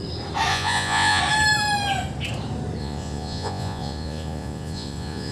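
A rooster crows once, starting about half a second in. The call lasts under two seconds and falls in pitch at the end, over a steady low background noise.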